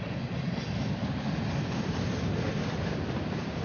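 Freight train cars (covered hoppers and tank cars) rolling past close by: a steady noise of steel wheels running on the rails.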